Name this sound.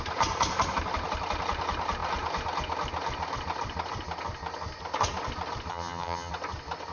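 tractor engine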